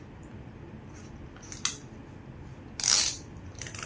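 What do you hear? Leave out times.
Belt and 3D-printed plastic holster being handled as the belt is threaded through the holster's loop: faint rustling.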